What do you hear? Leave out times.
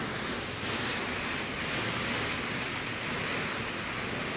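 Typhoon wind and heavy rain.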